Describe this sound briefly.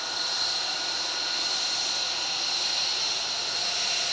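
F-35B Lightning II's Pratt & Whitney F135 turbofan running at taxi power as the jet rolls past.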